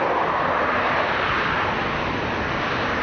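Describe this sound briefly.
Airliner engines running loud and continuous.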